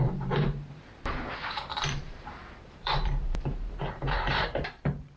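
Wooden disc blanks being handled: a few light knocks as the discs bump together and against the plywood jig, with scraping and rubbing as a disc is slid and pressed onto the jig.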